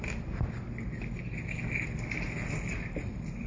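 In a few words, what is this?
knock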